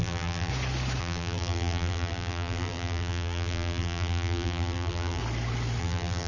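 Kubota MU4501 tractor's four-cylinder diesel engine running steadily at a constant speed, with water and mud churning around the wheels in a wet field. A brief loud rush at the very start.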